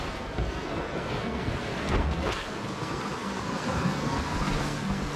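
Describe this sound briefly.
Rushing whitewater of a fast, shallow river riffle heard close up from a kayak, with water splashing over the camera and wind buffeting the microphone.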